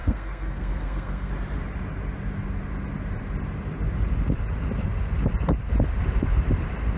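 Car driving slowly, a steady low rumble of engine and road with wind buffeting the microphone. Several sudden low thumps come in the second half, the loudest about two thirds of the way in.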